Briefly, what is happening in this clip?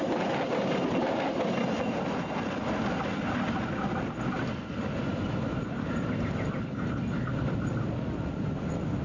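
Parcel train of green KAI Cargo wagons passing close by, its wheels running loudly and steadily on the rails.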